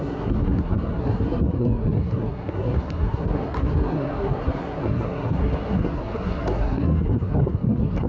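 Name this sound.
wind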